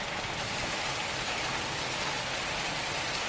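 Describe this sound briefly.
Storm downpour of heavy rain mixed with hail: a dense, loud hiss full of small hits on surfaces.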